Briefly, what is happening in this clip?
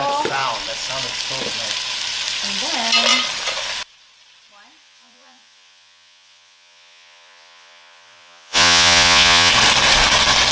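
Mussels sizzling as they are tipped into a hot steel pot of sautéed chorizo, fennel and garlic, with a few shell and pot clatters.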